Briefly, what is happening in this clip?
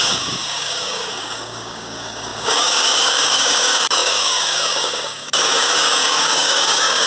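Bosch jigsaw with a T118A metal-cutting blade sawing through a car tyre's rubber and steel belt, the motor running loudly and steadily.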